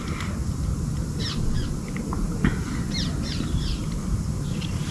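A few brief, high bird chirps over a low, steady rumble: one about one and a half seconds in, and a quick cluster a little past the middle.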